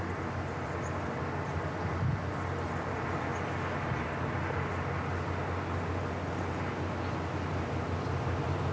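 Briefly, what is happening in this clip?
Steady outdoor ambience from a golf course broadcast while the gallery stays quiet: a low continuous hum under an even background haze.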